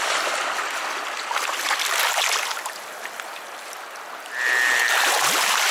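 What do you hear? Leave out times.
Sea water washing in and drawing back: a steady rush that swells and fades several times.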